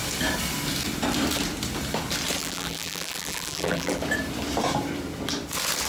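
Parcel packaging crinkling and rustling in irregular bursts as a small mailer and the packet inside it are unwrapped by hand.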